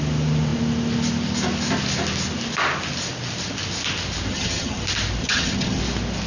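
Light clicks and rubbing from handling a blood pressure cuff and its hand bulb during a manual reading by palpation. One sharper click comes a little under three seconds in, and a few softer ones follow.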